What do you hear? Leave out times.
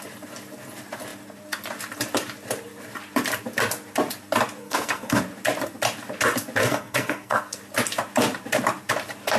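A hand kneading and slapping wet semolina dough in a bowl.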